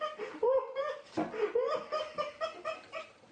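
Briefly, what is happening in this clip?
A person laughing in three long bouts, each a quick run of pulses.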